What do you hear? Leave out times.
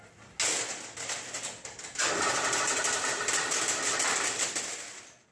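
Chain-link mesh weaving machine running.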